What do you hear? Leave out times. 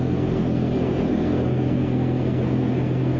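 Vertical wind tunnel's fans and rushing airflow, a loud steady roar with a low droning hum.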